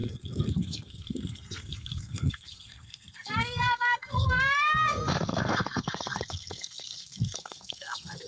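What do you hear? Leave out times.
Voices of villagers and children calling out at a distance, on and off.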